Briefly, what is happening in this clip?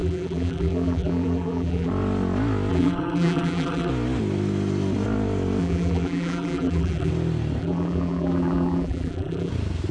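Off-road vehicle engine running under riding.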